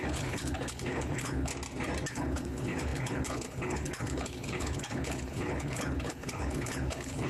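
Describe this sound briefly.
Cold-forging bolt former running: a steady low machine hum under a rapid, continuous clatter of metal knocks.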